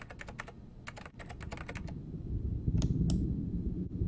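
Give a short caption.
Typing on a computer keyboard.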